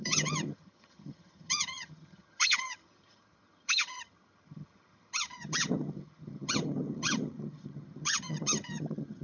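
Green rubber squeaky toy squeaked again and again: short, arched squeaks, often in quick pairs, a dozen or more in all. A low, rough scuffling noise runs under the later squeaks.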